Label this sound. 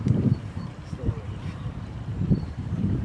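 bird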